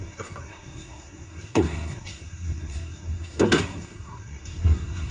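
A metal ladle knocks twice against the rim of an aluminium cooking pot of soup, about two seconds apart, each knock ringing briefly, over a steady low hum.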